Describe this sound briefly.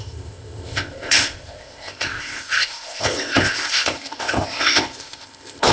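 Steel spatula scraping and knocking against a metal kadai as a paratha is worked loose and flipped.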